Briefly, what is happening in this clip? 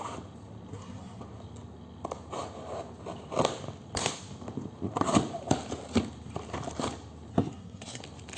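Cardboard box and plastic packaging being handled and opened by hand.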